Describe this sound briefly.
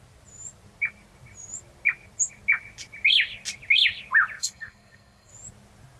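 Thrush nightingale singing.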